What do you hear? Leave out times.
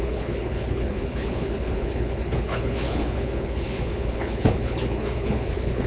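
Electric fan running steadily, used as white noise.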